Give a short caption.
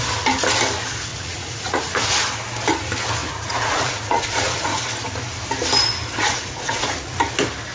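Mutton chops sizzling as they fry in hot oil in a metal pot, turned with a wooden spatula that scrapes and knocks against the pot over and over.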